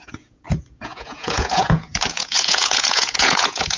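A baseball card pack's foil wrapper being torn open and crinkled, a dense crackling that starts about a second in and grows louder, after a few faint taps.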